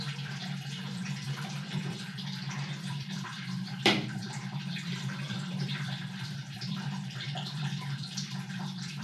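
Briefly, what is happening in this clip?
A steady rushing noise throughout, with a few light clicks and knocks as green bell peppers and a spoon are handled while the peppers are stuffed.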